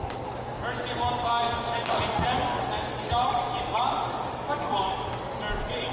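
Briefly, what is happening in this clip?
Badminton match sound.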